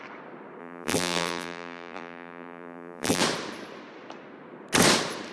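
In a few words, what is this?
rifle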